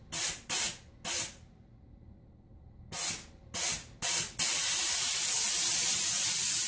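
McCulloch MC1375 steam cleaner's handheld steam gun hissing out steam in short bursts, four quick ones, then after a pause three more, before settling into a continuous jet about four and a half seconds in.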